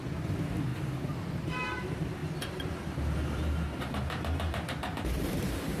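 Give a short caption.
Street traffic.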